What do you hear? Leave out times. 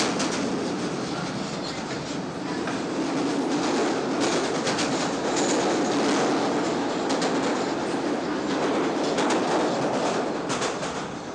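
Interior of a PATH PA5 rapid-transit car running between stations: a steady rumble of wheels on rail, with a rapid irregular clicking and clacking over the track throughout.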